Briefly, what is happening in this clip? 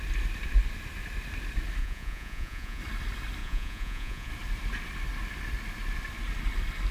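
Shallow stream trickling steadily over rocks, with irregular low thuds and rumble from walking along the bank.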